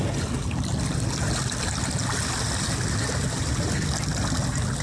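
Sea water splashing and rushing against a boat's hull, steady over a low rumble.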